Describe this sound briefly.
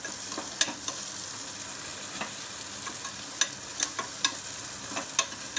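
Sliced onions frying in oil and ghee in an aluminium pressure cooker, with a steady sizzle. A metal spatula stirs and scrapes against the pot, making frequent sharp clicks and taps.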